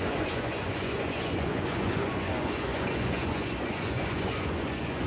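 Railroad cars passing close by, their steel wheels rolling steadily over the rail.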